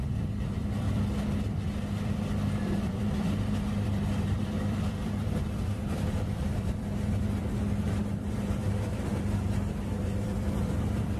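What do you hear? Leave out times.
Steady engine drone: a constant low hum under an even rush of noise, with no change in pitch or speed.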